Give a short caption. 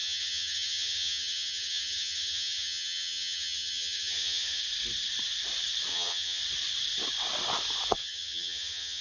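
Forest insect chorus: a steady high buzz that swells and fades in pulsing stretches. It is broken by a few sharp clicks.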